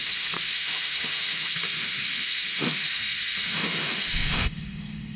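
Steady high chorus of night insects over a forest floor, with a few faint rustles of dry leaves as a mushroom is dug out by hand; the chorus stops abruptly about four and a half seconds in.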